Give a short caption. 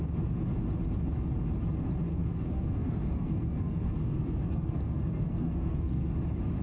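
Cabin noise of a Boeing 747-400 climbing out just after takeoff: its engines and the rushing air make a loud, steady low rumble heard from inside the cabin.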